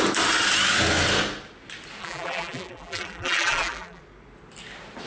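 Milwaukee cordless impact driver running for about a second and a half, backing out a door handle's fixing screw. A second, shorter noise follows about three and a half seconds in.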